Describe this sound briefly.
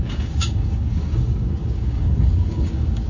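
Steady low rumble of a moving passenger train heard from inside the carriage.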